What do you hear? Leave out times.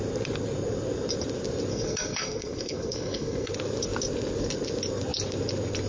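Planta margarine spooned into hot oil in a wok, sizzling and crackling as it melts.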